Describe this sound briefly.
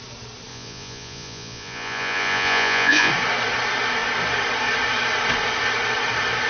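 Steam locomotives, LNWR Coal Tank No. 1054 with LMS Jubilee 45596, starting away.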